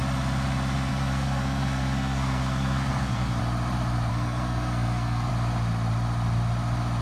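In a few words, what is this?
motorcycle engine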